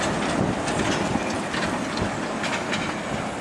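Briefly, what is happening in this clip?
A 15-inch gauge train of wooden coaches hauled by a small steam locomotive rolling past, wheels clicking irregularly over the rail joints over a steady running rumble, slowly getting a little quieter as it draws away.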